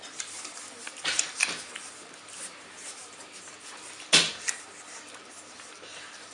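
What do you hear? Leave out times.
Scattered light clicks and knocks of basenji puppies moving and playing on a wooden floor and rug.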